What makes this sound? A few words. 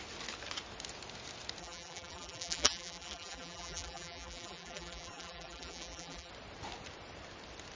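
campfire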